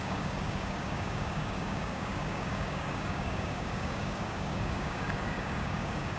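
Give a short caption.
Idling vehicle engines in stopped traffic, a steady low hum.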